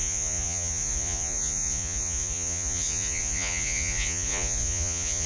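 Steady, high-pitched insect chorus at two pitches. About halfway through, two sharp clicks come about a second apart.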